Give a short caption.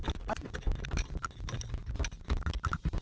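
A pulley puller being turned by hand to draw the pressed-on pulley off a 1982 Ford F-150's power steering pump shaft: irregular clicking, creaking and scraping of metal on metal as the pulley starts to give.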